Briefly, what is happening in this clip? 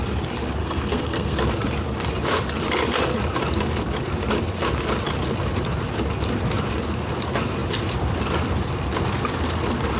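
Bicycle rolling along a paved path while cars pass on the adjacent road, three of them swelling up and fading away in turn.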